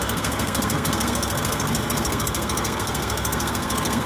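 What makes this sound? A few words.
mower engine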